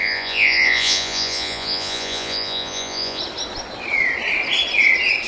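Birdsong: many short chirps and whistled calls over a steady outdoor background hiss, with louder falling whistled phrases about half a second in and again near the end.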